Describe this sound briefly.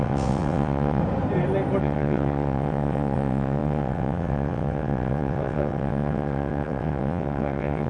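Detroit Diesel Series 50 engine of a 2001 Gillig Phantom transit bus running under way, heard from on board.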